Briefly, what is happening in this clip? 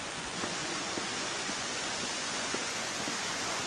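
Narrow waterfall (Biwa Falls) pouring down a rock face.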